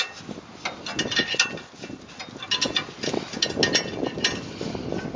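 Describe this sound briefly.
Irregular metal clinks and clanks of hand tools against a steel leaf spring pack and its U-bolts under a small pickup's rear axle, as the leaf spring is being refitted with a leaf moved to the top to lower the truck.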